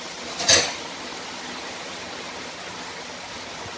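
A pan of urad dal simmering on the stove with a steady low hiss, coming up to the boil. One brief sharp noise under a second in.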